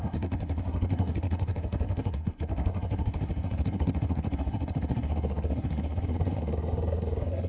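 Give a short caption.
Kawasaki Ninja 500R's parallel-twin engine running as the bike is ridden.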